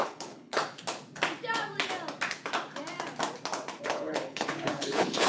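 A small audience of students applauding: many hands clapping quickly and irregularly, with voices talking over the clapping.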